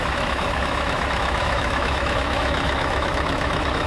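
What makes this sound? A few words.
truck engine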